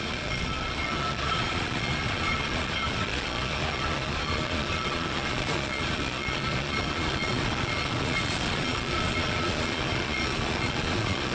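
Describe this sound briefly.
Union Pacific Big Boy #4014, a 4-8-8-4 articulated steam locomotive, and its train crossing a steel truss bridge.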